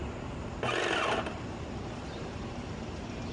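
Graco Magnum X7 airless paint sprayer running steadily, with one short, loud hiss from the spray gun about half a second in as the clogged tip spits.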